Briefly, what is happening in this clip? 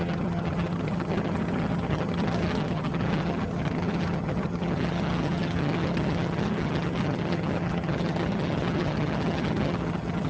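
DJI Phantom quadcopter's motors and propellers humming steadily, picked up by the GoPro mounted on the drone, with wind buffeting the microphone.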